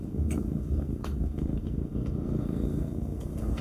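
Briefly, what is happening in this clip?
A kitten purring steadily, a low pulsing rumble, with a few faint sharp clicks scattered through it.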